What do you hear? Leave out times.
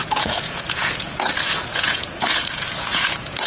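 Prawns in chili sauce sizzling in a metal wok while a wooden spoon stirs them, knocking on the pan in sharp, uneven clacks.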